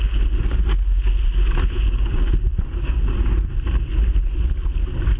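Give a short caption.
Sea water rushing and splashing over a surfboard-mounted camera while the surfer paddles and rides through whitewater. A heavy low rumble of water and wind buffets the microphone throughout, with frequent crackling splashes.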